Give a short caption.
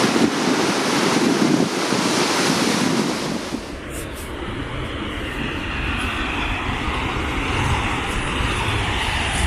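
Ocean surf breaking and washing in a steady rush, with wind buffeting the microphone.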